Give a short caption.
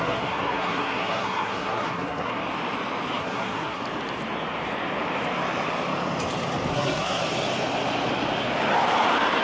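Steady city street traffic noise from passing vehicles.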